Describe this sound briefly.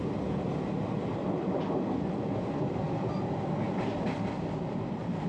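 Indian Railways ICF passenger coaches running at speed: steady wheel-and-track noise with occasional clicks over rail joints.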